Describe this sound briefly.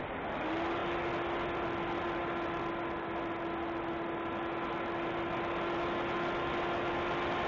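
Air rushing over a model plane in flight while its motor is throttled off in a glide.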